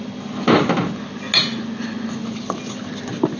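Hands working dough in a stainless steel mixing bowl: a dull knock under a second in, then a sharp metallic clink that rings briefly about one and a half seconds in, followed by faint soft ticks of kneading.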